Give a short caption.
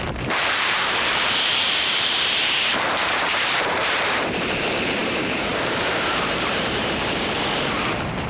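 Freefall wind rushing hard over the camera's microphone during a tandem skydive, rising and falling a little as the pair turn.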